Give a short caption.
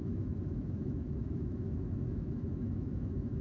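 Jet airliner taxiing, heard inside the cabin.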